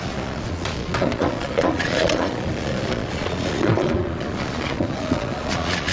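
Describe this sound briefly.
Plastic knocks, clicks and rattles as a plastic exhaust fan housing and its flexible duct are handled and fitted to a laser engraver.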